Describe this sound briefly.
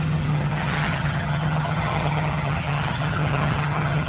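Boeing 737-800's CFM56-7B jet engines running at high power on the runway.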